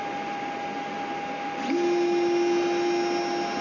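Creality CR-X 3D printer running, with a steady high hum throughout. About halfway through, its stepper motors start a travel move, a steady pitched buzz as the print head moves back toward the prime tower after the filament swap.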